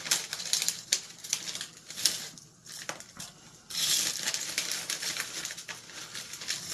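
Irregular crunching and crinkling close to the microphone, dotted with sharp clicks, like crunchy snack food being chewed; it comes in louder spells near the start and again from about three and a half seconds in.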